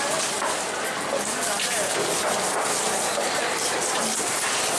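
A large knife scraping and cutting along the body of a bluefin trevally on a wooden board, in a quick, uneven series of rasping strokes.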